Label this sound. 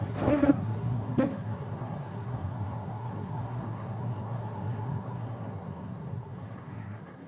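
insects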